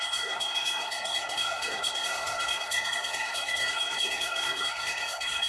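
A metal bell rung in rapid, continuous strokes with a clanging ring, over shouting crowd voices; it starts and stops abruptly.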